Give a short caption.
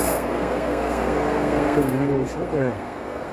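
Large electric fan blowing steadily, a loud even rush of air with a faint hum, with indistinct voices in the hall.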